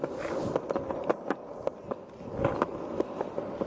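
Skateboard wheels rolling along a concrete sidewalk: a steady rolling hum broken by frequent, irregular clicks.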